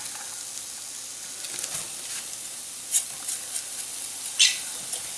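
Diced onion and garlic sizzling steadily in olive oil in a nonstick frying pan, with a few short scrapes or taps of a plastic spatula, the loudest about three-quarters of the way through.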